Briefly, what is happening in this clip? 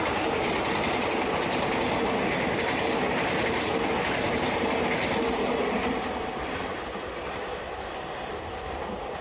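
KRL Commuter Line electric multiple-unit train approaching and passing close by, wheels clicking rapidly over the rails.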